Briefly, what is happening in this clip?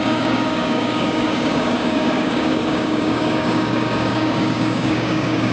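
Diesel engine of an SDLG motor grader running steadily under load while it grades a dirt road.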